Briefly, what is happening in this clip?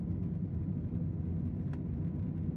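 Airbus A321 taking off, heard from inside the cabin: a steady low roar of the engines at takeoff thrust and the wheels on the runway. It carries on unchanged through liftoff and the early climb, with a faint steady hum over it.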